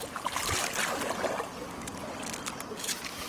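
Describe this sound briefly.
Water sloshing and splashing in several irregular short bursts as a landed carp is put back into the lake.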